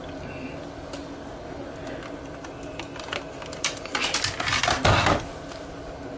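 Handling of a desk telephone and its telephone line cable as the cable is unplugged: a few faint plastic clicks, then a quick flurry of clicks and knocks about four seconds in, loudest around five seconds.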